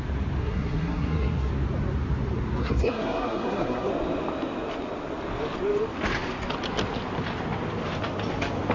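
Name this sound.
ambience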